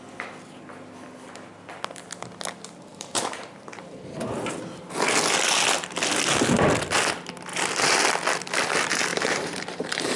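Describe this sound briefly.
Crinkly packaging material being handled and crumpled, in irregular bouts of rustling with a few sharp crackles.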